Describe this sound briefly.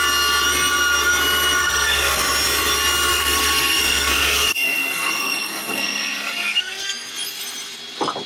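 Benchtop table saw ripping a pale softwood board, the circular blade whining loudly as it cuts.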